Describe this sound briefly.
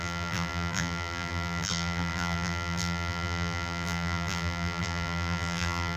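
Wet mouth sounds of someone chewing and sucking food off her fingers: scattered short lip smacks and clicks.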